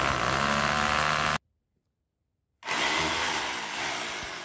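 Cordless drill with a masonry bit boring into the mortar joint at the base of a brick wall, running in two stretches split by about a second of silence. The second stretch winds down and fades near the end.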